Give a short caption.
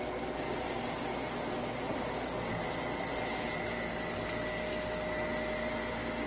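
Shark Navigator upright vacuum cleaner running steadily over a shaggy carpet as it is pushed back and forth, with a faint crackle of grit being sucked up.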